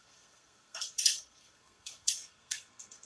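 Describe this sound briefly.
A thin plastic bag being handled, crinkling in short, sharp crackles and clicks with pauses between.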